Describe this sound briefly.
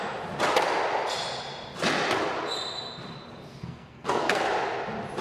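Squash rally.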